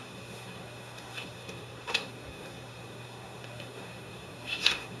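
Playing cards handled by gloved hands: a few soft clicks and brushes as cards are slid off the deck, the sharpest near the end, over a faint steady hum.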